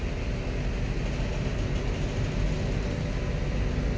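A heavy vehicle engine running steadily, its sound mostly low-pitched, with no revving or separate knocks.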